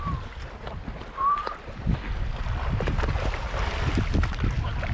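Wind rumbling on the microphone over sea water splashing and churning as swimmers kick and stroke through it beside the boat.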